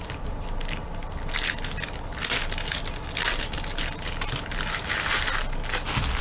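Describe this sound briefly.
Foil trading card pack wrappers being torn open and crinkled, and the cards slid and handled: a string of sharp rustles and snaps.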